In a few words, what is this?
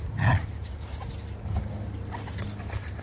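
dog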